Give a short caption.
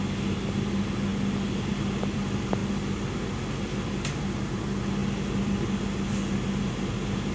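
Steady rumble and hum inside a moving KA Maharani economy premium passenger coach.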